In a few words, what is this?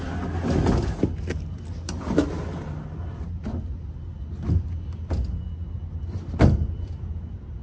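sheet metal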